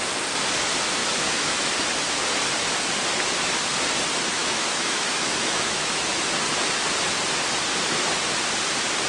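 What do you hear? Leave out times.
Steady rush of waterfall water.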